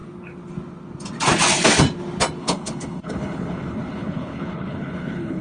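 Ice vending machine running with a steady hum. About one and a half seconds in comes a loud rush lasting about half a second, then a few sharp clicks, after which the machine settles into a steady motor drone.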